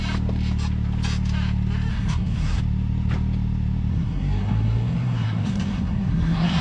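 Side-by-side UTV engine working up a rocky ledge, running steadily and revving up and back down twice, once about four and a half seconds in and again near the end. Sharp knocks and clatter of rock against the machine come through in the first half.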